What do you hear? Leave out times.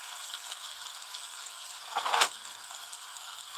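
Chopped onion, tomato and garlic sizzling steadily in oil in a wok as they soften.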